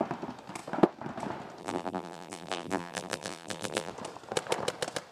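Paintball markers firing: many sharp, quick shots, some in fast strings of several shots a second, densest in the second half. Distant shouting between players comes in under the shots.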